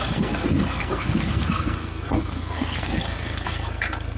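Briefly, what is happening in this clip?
New Holland Ghazi tractor's diesel engine running under load as it drags a tine cultivator through dry, cloddy soil, with the implement rattling.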